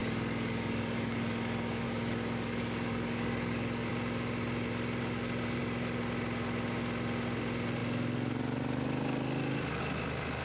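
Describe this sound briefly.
Triumph T120 motorcycle engine running at a steady pitch.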